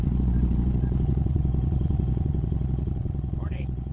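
Harley-Davidson V-twin motorcycle engine running steadily, heard from on the bike, with a fast, even low pulse; it gets a little quieter toward the end.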